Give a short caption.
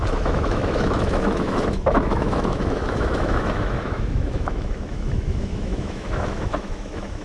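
Wind buffeting the microphone over the crunch and rattle of mountain bike tyres rolling down a loose, rocky gravel track, with a couple of sharp knocks from stones or the bike.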